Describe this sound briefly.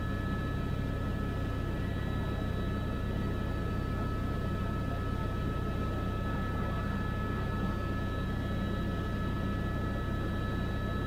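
Cabin noise of a small aircraft in flight: a steady engine drone with constant high whining tones over it.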